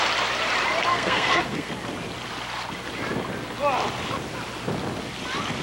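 Wind on a camcorder microphone and choppy lake water, a steady noisy hiss that drops suddenly to a quieter level about one and a half seconds in. Faint distant voices come through now and then.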